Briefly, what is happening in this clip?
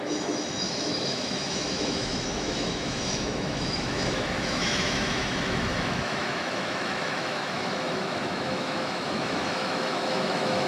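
ÖBB class 1144 electric locomotive rolling slowly into the platform, with its running gear rumbling and a steady whining tone. It grows louder as it draws up close.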